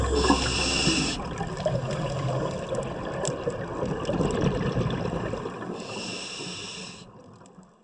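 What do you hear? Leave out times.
Underwater scuba breathing through a regulator.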